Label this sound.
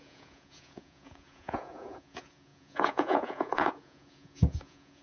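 fabric rustling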